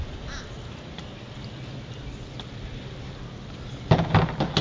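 Steady low outdoor background rumble, with no clear sound from the syrup pouring. About four seconds in, a sudden burst of loud clattering and knocks comes from handling things at the table.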